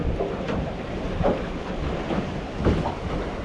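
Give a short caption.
Wind buffeting the microphone, with small waves lapping and slapping irregularly against the hull of a small drifting boat.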